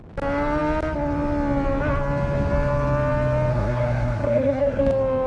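Motorcycle engine running at a steady cruising speed, its note holding an even pitch, with a brief drop just after the start.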